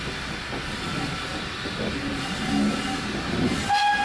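Steam locomotive hissing steam steadily as it stands in the shed yard, with a short pitched tone starting about four seconds in.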